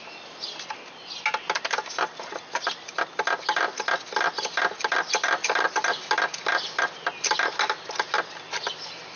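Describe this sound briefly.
A hand ratchet clicking in fast runs as the starter's mounting bolts are run down.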